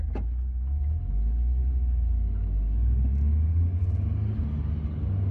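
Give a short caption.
Ford Festiva's engine and road noise heard from inside the cabin while driving.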